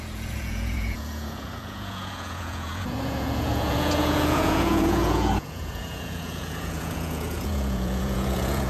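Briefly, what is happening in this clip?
Pickup trucks and SUVs driving past one after another on a sandy dirt track, their engines running, heard in several short shots that change abruptly.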